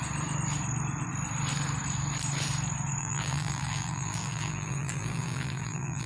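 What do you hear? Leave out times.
Night insects calling steadily: one high continuous tone with a faster pulsing chirp above it, over an irregular rustle and scattered light clicks as leaves are brushed and pushed aside.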